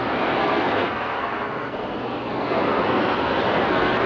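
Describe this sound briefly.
Storm waves breaking against a seawall, with wind.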